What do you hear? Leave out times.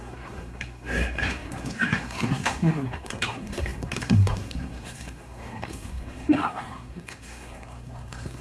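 Slurping and chewing of noodles, with forks clinking on plates and one sharp click.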